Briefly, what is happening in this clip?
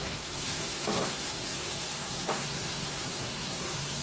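Ribeye steak sizzling steadily in a hot cast iron pan.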